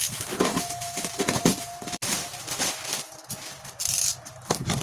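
Clear plastic wrapping rustling and a utility knife scraping and slicing through plastic and packing tape on a cardboard box, in irregular bursts.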